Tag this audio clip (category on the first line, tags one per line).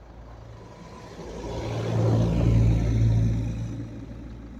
Sound effects > Vehicles
automobile
car
vehicle